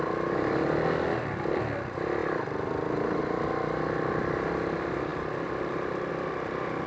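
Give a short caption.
Motorcycle engine running under way, heard through a microphone inside the rider's helmet, over steady wind and road noise.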